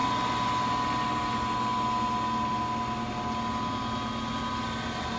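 Grizzly 6x27-inch vertical milling machine's 1.5 hp single-phase motor and spindle running at steady speed, a steady hum with a high tone over it that grows slightly fainter.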